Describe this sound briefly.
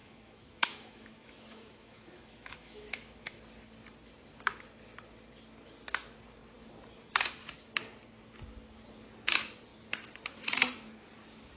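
Sharp plastic clicks and knocks as the stick vacuum's extension tube and its plastic connectors are handled and fitted together.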